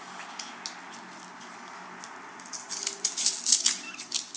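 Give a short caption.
Hook-and-loop (Velcro) closure of a Kevlar watch strap being fastened around the wrist.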